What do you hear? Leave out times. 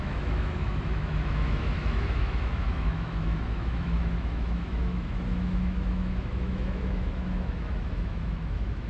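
City street traffic.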